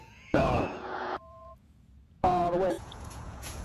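Short vocal exclamations from a person, with gliding pitch, broken by a quiet gap that holds a brief steady two-note tone about one and a half seconds in. A faint background hiss follows near the end.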